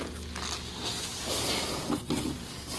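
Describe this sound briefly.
Rustling, scraping handling noise with a few sharp clicks from a phone camera being moved around by hand, over a steady low electrical hum.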